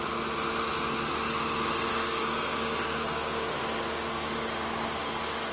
shipyard, novigrad - bicycle, pressure washers, water